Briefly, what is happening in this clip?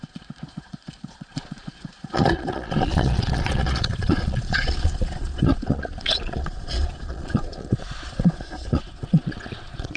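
Muffled underwater sound through a camera's waterproof housing: gurgling, rushing water with scattered knocks.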